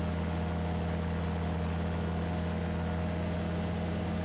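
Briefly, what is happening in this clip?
Engine of a Lenzi slope mower running steadily under load as its front-mounted mower cuts standing grass.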